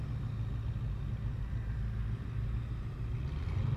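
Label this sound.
car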